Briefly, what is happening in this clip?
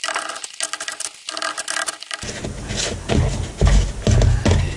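Hands mixing flour and water into a stiff dough in a bowl: irregular squishing, scraping and light clicks.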